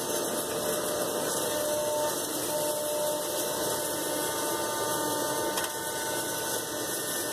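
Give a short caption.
Komo VR510 Mach 1 CNC router's spindle cutting sheet stock.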